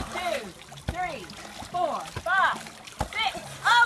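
Children and a woman calling out in short rising-and-falling cries while water splashes in a swimming pool.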